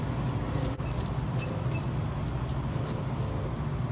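Light clinking and rattling of items being handled at a shop counter over a steady low hum, with a few faint short beeps.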